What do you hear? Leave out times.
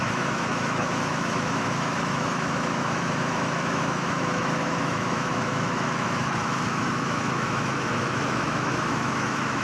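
Small-engine-driven rice thresher running steadily while rice stalks are fed into its threshing drum.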